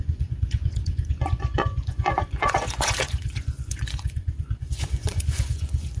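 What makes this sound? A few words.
meat splashing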